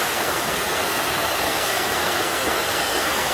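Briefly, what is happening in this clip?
Fast muddy floodwater rushing past in a steady, unbroken rush of churning water.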